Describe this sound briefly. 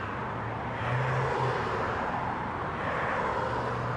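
Road traffic: several cars pass one after another, each a swell of tyre and engine noise that rises and fades.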